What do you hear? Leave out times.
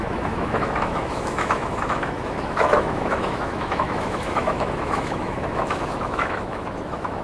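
Bicycle riding along: steady rolling and wind noise with irregular clacks and knocks from the wheels and frame.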